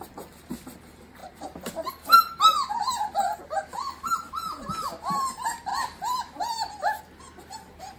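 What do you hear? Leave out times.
A litter of Great Dane puppies squealing and whining in quick, high-pitched, overlapping cries while they jostle to nurse.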